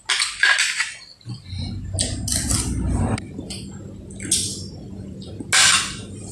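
Metal fork and spoon clinking and scraping against a metal food tray: several sharp clinks, the loudest about two-thirds of the way through, over a faint low hum.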